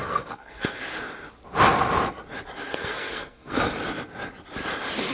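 A man breathing hard close to a headset microphone during a warm-up exercise: a run of separate breaths about a second apart, the loudest about two seconds in.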